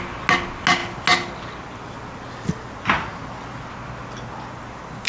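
A wooden baton striking the back of a knife blade to split wood (batoning): five sharp wooden knocks in quick succession, about two and a half a second. A couple of softer knocks follow about halfway through, and a light click near the end.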